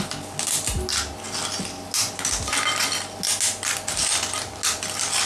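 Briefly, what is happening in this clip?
Dried plantain chips, nuts and dried fruit handled in a glass bowl: irregular light crackling clicks as the crisp chips are moved about.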